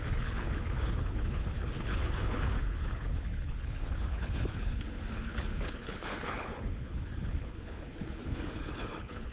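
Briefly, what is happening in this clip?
Mountain bike riding fast down a rocky dirt trail: steady wind rumble on the microphone, tyres on dirt and loose rock, and the bike rattling over bumps, easing briefly a couple of times.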